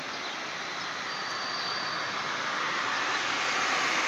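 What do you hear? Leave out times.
Street traffic.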